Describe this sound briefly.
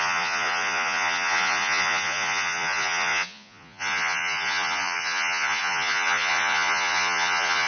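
TIG welding arc on aluminum, running on AC.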